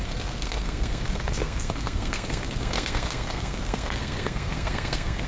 Soundscapes > Nature
250901 06h58 Gergueil Marronnier rue de la fontaine - H2n 150
Subject : Recording the morning church bells in Gergueil from under a big chestnut tree. Date YMD : 2025 September 01 Around 06h58 Location : Gergueil 21410 Bourgogne-Franche-Comté Côte-d'Or France. Hardware : Zoom H2n in MS 150 degree mode. Weather : Slight rain. Processing : Trimmed and normalised in Audacity. Notes : You can hear a bus park near the town hall and leave its engine on. It had more patience than I did. (I was standing in an akward position holding the H2n.)
21410, ambience, bell, bells, Church, Cote-dor, country-side, field-recording, France, Gergueil, H2N, rain, ring, rural, under-tree, Zoom, Zoom-H2N